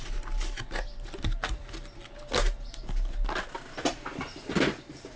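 Scattered light clicks, taps and rustles of trading cards and packs being handled and sorted, with two louder knocks about two and a half seconds in and near the end.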